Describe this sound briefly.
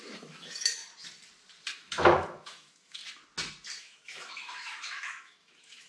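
Plastic containers knocking and clattering, with splashing, as soaked dry beans are tipped into a jug of whey. There are several separate knocks.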